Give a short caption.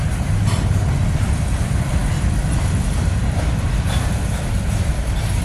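A freight train's covered hopper cars rolling past close by: a steady heavy rumble of steel wheels on the rails.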